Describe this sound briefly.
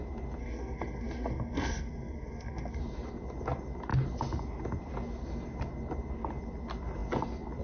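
A screwdriver tightening a visor-clip screw on a football helmet's facemask: irregular small clicks and scrapes.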